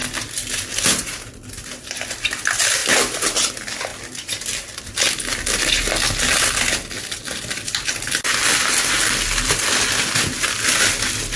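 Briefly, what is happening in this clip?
Plastic courier mailer and bubble-wrap packaging crinkling, crumpling and tearing as a parcel is opened by hand.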